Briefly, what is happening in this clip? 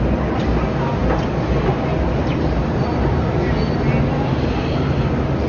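Shopping-mall atrium ambience: a steady low rumble of building ventilation and machinery with an indistinct murmur of distant voices and a few faint clicks.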